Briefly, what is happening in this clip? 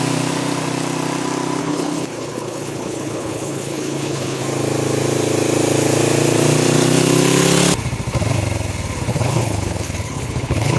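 1981 Suzuki GS450L's parallel-twin engine, freshly brought back to running after about ten years unused.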